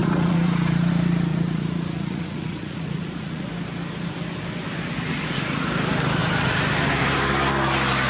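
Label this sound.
motor vehicle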